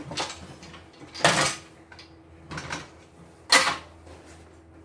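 Loose plastic cover pieces of a disassembled embroidery machine being handled and set down on a wooden workbench: a few short knocks and scrapes, the loudest about one and a half and nearly four seconds in, over a faint steady hum.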